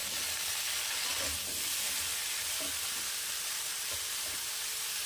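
Diced vegetables sizzling steadily in hot oil in a metal kadai over a high gas flame as they are sautéed, with a few light knocks and scrapes of a metal spoon stirring them.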